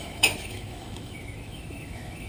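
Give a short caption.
Verde Eon BMX bike being ridden and landed on concrete: about six separate sharp knocks and metallic clanks as the wheels hit down and the bike's parts rattle.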